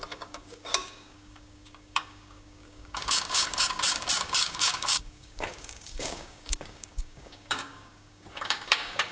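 Hand ratchet clicking as bolts are run in on a transfer case mount, with an even run of clicks, about four or five a second, for about two seconds midway. Scattered metallic clicks and knocks come before and after it.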